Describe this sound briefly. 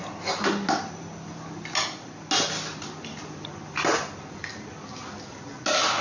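Irregular clinks and knocks of aluminium cooking pots and a metal ladle, a dozen or so sharp taps spread through.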